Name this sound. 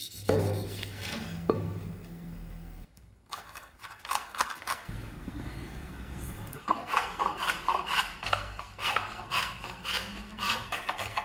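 rasp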